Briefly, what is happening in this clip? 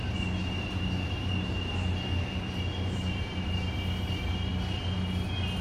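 Inside a Metra Amerail commuter coach: the train rolls to a stop with a steady low rumble and a faint high-pitched squeal.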